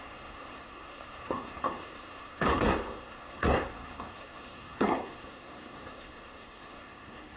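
Wooden spoon stirring chopped tomatoes in a sauté pan, knocking against the pan about six times, over a faint steady sizzle from the pan on low heat.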